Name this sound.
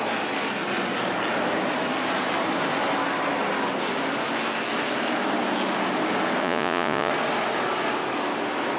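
race car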